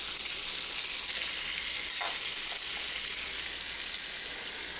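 Chicken pieces sizzling in hot oil in a small skillet, a steady hiss, turned with metal tongs with a light knock about two seconds in.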